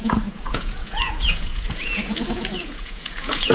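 A goat bleating twice: a short call at the start and a longer, wavering one a little past halfway. Scattered sharp clicks sound around the calls.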